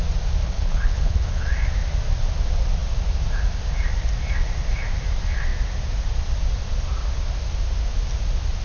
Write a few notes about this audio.
23:00 Berlin, Buch, Mittelbruch / Torfstich 1